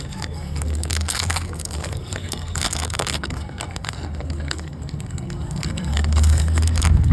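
Foil candy-bar wrapper crinkling and tearing as it is peeled back by hand, in many short crackles, and the chocolate bar is broken apart. A low rumble runs underneath and grows louder near the end.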